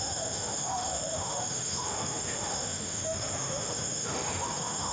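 Crickets chirping: a steady, dense, high-pitched trill, with a few faint, scattered lower sounds underneath.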